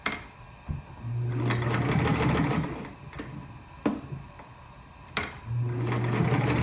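Freshly overhauled Sears Kenmore 148 sewing machine stitching at a very long stitch length, running in two short runs a few seconds apart with a steady motor hum. A few sharp clicks sound in between.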